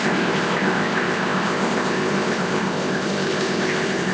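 Van engine idling with a steady, unchanging hum.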